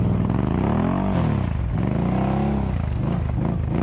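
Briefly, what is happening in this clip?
Can-Am Renegade 800 quad's V-twin engine revving up and down as it pulls away across wet ice, weaker while it is off at a distance.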